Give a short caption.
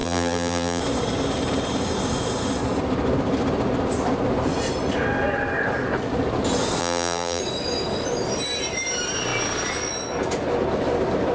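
Baldwin DS-4-4-1000 diesel switcher locomotive running steadily while pulling a long train of tank cars, with high-pitched wheel squeal from the train.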